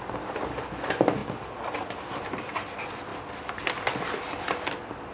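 Paper letters being pulled out of the packaging and unfolded by hand: a run of irregular rustles and crinkles.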